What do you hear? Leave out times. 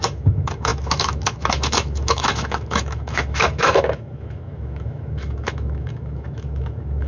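Hands handling clear plastic packaging holding USB cables: scattered clicks and crinkles.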